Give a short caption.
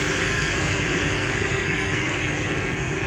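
Steady mechanical hum and hiss of a reverse osmosis plant running, its vertical multistage pump driving water through the system.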